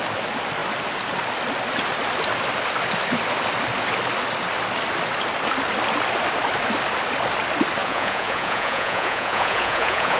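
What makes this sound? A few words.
creek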